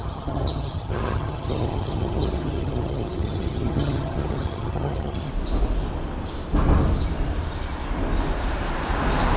縣道156, 鹿場里, Xiluo Township - Under the highway
Under the highway, Traffic sound, sound of birds